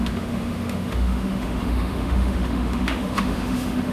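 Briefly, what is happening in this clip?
A few faint, scattered computer keyboard clicks over a steady low hum.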